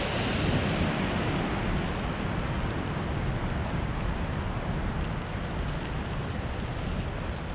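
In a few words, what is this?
wind noise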